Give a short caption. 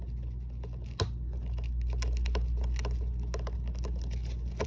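Hamster moving in wood-shaving and shredded-paper bedding: irregular rustling and crinkling with many small clicks and a few sharper ticks, over a steady low hum.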